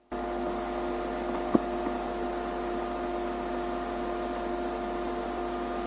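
Steady electrical hum and hiss, with several fixed tones running through it, and a single sharp click a little under two seconds in.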